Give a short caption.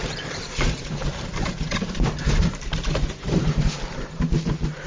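Handling noise from a phone being carried and brushed against balloons: rubbing and rustling with scattered knocks.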